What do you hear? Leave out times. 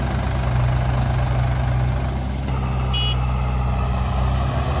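Diesel engines of a farm tractor and a backhoe loader running steadily with a low, even hum.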